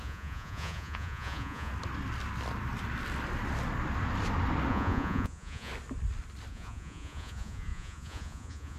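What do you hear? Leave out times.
Footsteps: soft, irregular steps over a steady low rumble.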